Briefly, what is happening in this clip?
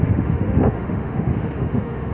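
Wind buffeting the phone's microphone in irregular gusts, over a steady low rumble of traffic on a busy road.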